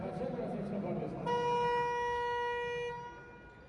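Basketball arena horn sounding once: a single loud, steady blast about a second and a half long, starting about one and a half seconds in, over crowd chatter.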